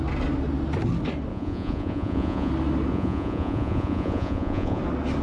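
Cat mini excavator's diesel engine running steadily, with a few light knocks about half a second in and again near the end.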